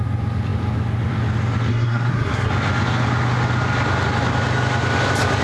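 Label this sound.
freight train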